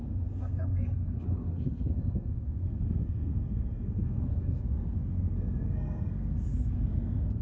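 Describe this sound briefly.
Steady road and engine noise inside a moving van's cabin, a dense low rumble, with short snatches of voices a few times.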